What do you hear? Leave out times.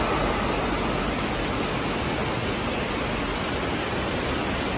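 Loud, steady rushing noise with no clear pattern, such as wind buffeting the microphone or rushing water.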